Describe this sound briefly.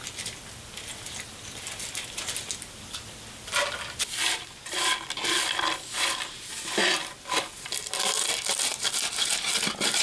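Walnut shells being broken apart by hand to free the kernels.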